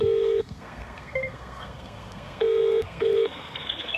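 British-style telephone ringback tone through a phone's loudspeaker, the double 'brr-brr' ring heard twice while an outgoing call rings out before it is answered.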